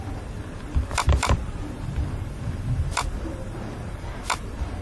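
Computer mouse clicking: a quick cluster of about three clicks, then three single clicks spaced a second or more apart.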